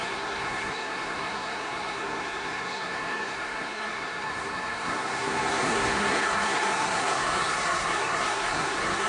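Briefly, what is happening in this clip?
RC flying wing's motor and propeller heard from the camera on board, a steady whine whose pitch dips and climbs as the throttle changes.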